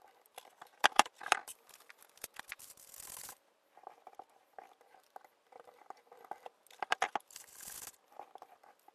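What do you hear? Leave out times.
Small paint roller rolling wet paint onto wooden chair legs.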